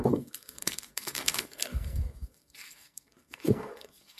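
Wrapper of a sealed 1991 All World boxing trading card pack being torn open and crinkled by gloved hands, in irregular crackles, loudest right at the start and again near the end.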